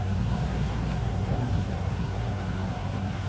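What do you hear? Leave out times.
Chikuho Electric Railroad 3000 series tram car standing at a station, its onboard equipment humming steadily with a constant low drone.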